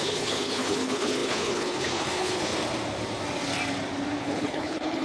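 Engines of a pack of short-track race trucks running together as they race past, several engine notes overlapping in a steady, loud mix.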